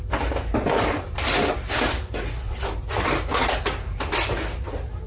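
Tissue paper rustling and crinkling inside a paper gift bag as hands rummage through it, in a string of irregular bursts.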